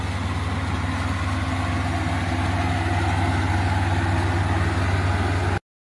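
Dooxin DX500PC-9 excavator's diesel engine running steadily with a low drone. It gets a little louder about halfway through, then the sound cuts off abruptly near the end.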